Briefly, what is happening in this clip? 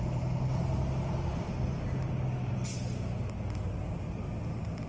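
Vintage city bus's engine running as the bus drives along, heard from inside.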